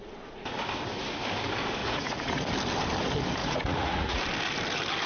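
Water running steadily into a washing machine tub, with a low thud about four seconds in.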